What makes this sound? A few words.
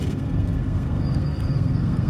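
monkey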